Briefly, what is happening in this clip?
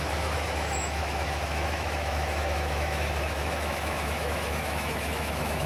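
Engines of slow-moving classic vehicles running at idle speed, a low steady rumble: a lifted 1970s Dodge pickup rolls past close by, and a first-generation Camaro SS's V8 comes up behind it.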